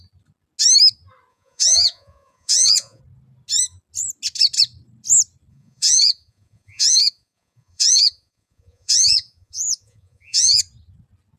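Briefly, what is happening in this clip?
Male olive-backed sunbird calling.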